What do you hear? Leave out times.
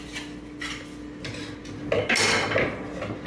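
Kitchen utensils clattering and knocking as wooden spoons are fetched for tossing a salad-style mix.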